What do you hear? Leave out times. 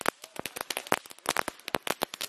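New Year's Eve fireworks.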